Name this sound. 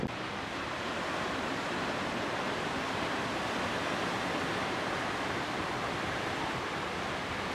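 ocean surf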